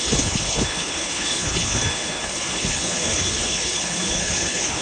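Dyson V10 cordless stick vacuum running steadily, a thin high motor whine over the rush of suction, as its floor head is pushed over carpet tiles. A few soft knocks come in the first two seconds.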